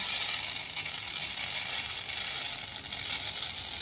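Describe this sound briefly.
Dry split moong dal poured onto a hard plate.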